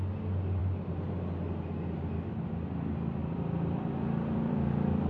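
An engine running steadily with a low hum, growing a little louder in the second half.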